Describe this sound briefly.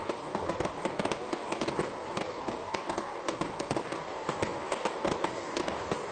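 Fireworks display: a dense, continuous barrage of bangs and crackling from exploding shells.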